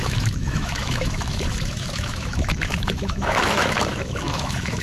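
Water sloshing and splashing around people wading chest-deep, over a steady low rumble, with a louder splash about three and a half seconds in and a few small clicks.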